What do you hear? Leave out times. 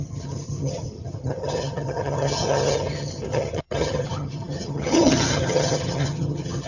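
Metal shopping cart rattling and clattering as it is pushed along a store floor, over a steady low hum and faint voices.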